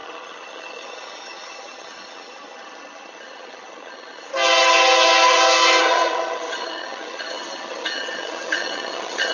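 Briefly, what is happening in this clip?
GE Dash 9-44CW freight locomotive sounding its multi-chime horn in four blasts.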